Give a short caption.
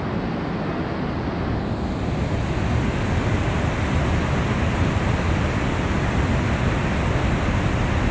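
Steady rush of fast river water running through rapids below a dam spillway, with wind buffeting the microphone.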